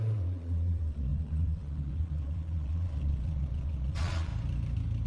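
Honda S2000's four-cylinder engine heard at its exhaust tip: one quick throttle blip just after the start, falling back to a steady idle, with one more short sharp burst of exhaust noise near the end.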